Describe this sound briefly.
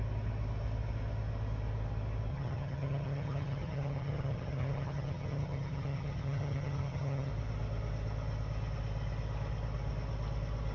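Steady drone of an engine running at constant speed.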